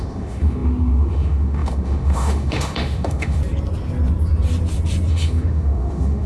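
Shoelaces being pulled tight and tied on sneakers: soft rustling and scraping, with a few sharp clicks about three seconds in, over a steady low hum.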